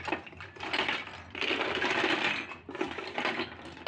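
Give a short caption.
Hard plastic pieces of a Hello Kitty toy kitchen set (toy fruit, pots and cups) clattering against each other and the tray as they are gathered and moved, in several bursts of dense rattling with sharp clicks between them.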